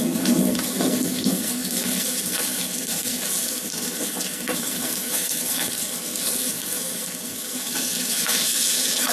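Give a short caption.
Chicken drumsticks frying in hot oil in a wok, a steady sizzle, with occasional sharp clicks from a spatula against the pan.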